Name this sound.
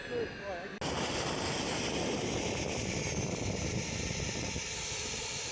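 model jet engine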